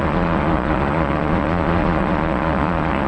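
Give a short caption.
Steady hiss with a constant electrical hum: the trail camera's own microphone and circuit noise, with no animal calls.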